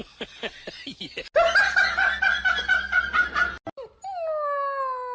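A husky-type puppy howling: one long call that starts about three and a half seconds in, sliding slowly down in pitch. Before it, over the cat clip, comes laughter in quick short bursts, then a loud, harsh sound lasting about two seconds.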